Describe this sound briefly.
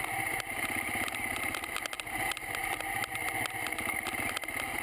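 BMW G650 Xchallenge's single-cylinder engine running steadily as the bike rides a rough dirt trail, heard from a camera mounted on the bike. Frequent small knocks and rattles run through it.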